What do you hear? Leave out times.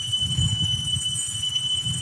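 Altar bell rung at the elevation of the chalice during the consecration.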